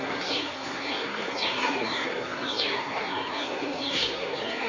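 Small birds chirping in the background: a series of short, high chirps that fall in pitch, repeating about once a second, over a steady hiss.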